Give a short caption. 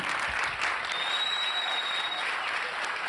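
An audience applauding loudly.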